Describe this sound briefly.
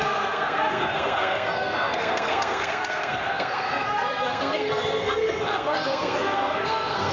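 Basketball bouncing on a wooden gym floor amid players' voices and calls, echoing in a large sports hall.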